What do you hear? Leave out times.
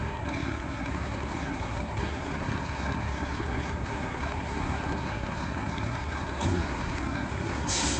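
Mack LR front-load garbage truck running steadily at low engine speed.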